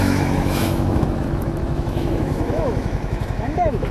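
Motorcycle engine idling at a standstill, a steady low pulse, with another vehicle's hum and hiss passing in the first second.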